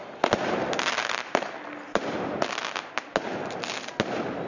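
A fireworks display going off: a rapid, irregular string of sharp bangs and cracks, about a dozen, over a steady hiss of burning pyrotechnics.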